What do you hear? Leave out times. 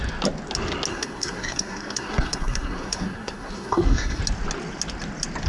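Alvey side-cast fishing reel clicking.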